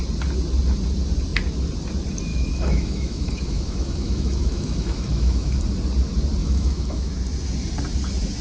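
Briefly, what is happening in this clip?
A steady low rumble, with faint scattered clicks and scrapes of a metal fork pulling apart braised chicken in a plastic bowl.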